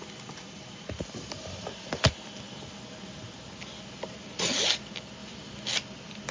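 Handling of a Nongshim cup-noodle bowl: a few light knocks and taps, one sharp tap a little over two seconds in, and a short rustle just before the middle, over a low steady hum.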